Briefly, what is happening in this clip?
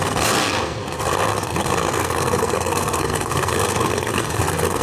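Supercharged drag-racing engine running steadily.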